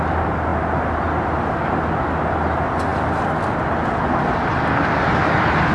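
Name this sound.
traffic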